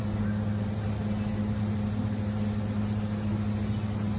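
Air spray gun hissing as paint is sprayed, over a steady low machine hum. The hum and hiss hold an even level throughout.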